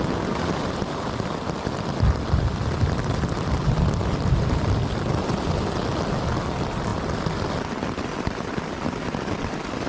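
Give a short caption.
Heavy rain falling steadily and hard during a thunderstorm, a dense, even hiss.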